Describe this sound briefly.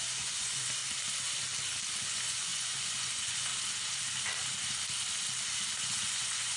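Chopped capsicum, onion and ginger-garlic paste sizzling steadily in hot oil in a non-stick kadai, with a low steady hum underneath.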